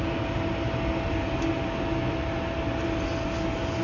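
A steady mechanical hum with a constant high whine held over a low rumble.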